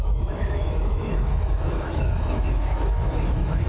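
Ford 5.4-litre Triton V8 pulling hard after an automatic-transmission kickdown at about half throttle, revs climbing steadily, heard from inside the cabin along with road noise. The engine is fitted with an aftermarket throttle body spacer.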